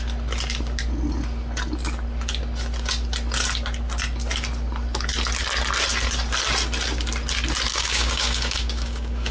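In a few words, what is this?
paper wrapper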